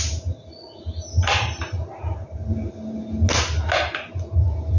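Handling noises while hot-gluing a cardboard base onto a tape-roll tube: four short, sharp clicks and scrapes from the hot glue gun and the cardboard, over low bumps of the tube being turned in the hand.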